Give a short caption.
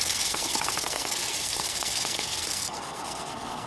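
Cloth rag rubbing wood stain into bare wood, a steady swishing rub with a few light clicks. The sound changes abruptly several times.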